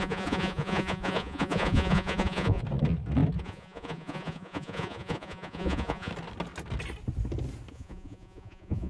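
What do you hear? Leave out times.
Heavy rain falling on a car's windscreen and roof, heard from inside the car as a dense hiss of countless drop impacts, with a few short low rumbles.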